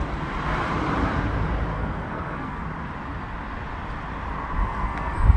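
Steady outdoor background noise with a distant, traffic-like rumble, and low thumps on the microphone about five and a half seconds in.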